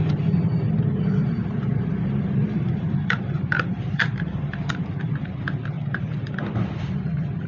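A run of sharp plastic clicks and taps from handling the end of an HP 80A toner cartridge, two of them louder, over a steady low hum.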